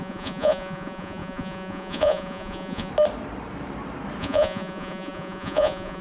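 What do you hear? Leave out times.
Retevis RT3S handheld radio's keypad beeping as its keys are pressed.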